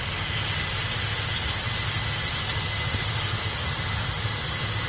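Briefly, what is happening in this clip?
Case IH 8250 combine running as it harvests corn: a steady, heavy engine drone with the noise of its working machinery.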